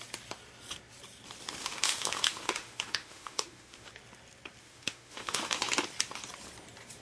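Thin clear plastic bag crinkling and rustling as hands handle it around the potting mix. It comes in irregular crackling bursts, busiest about two seconds in and again near six seconds.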